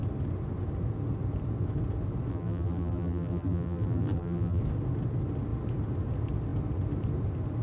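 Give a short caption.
Steady low road and engine rumble heard from inside a car's cabin, cruising at about highway speed.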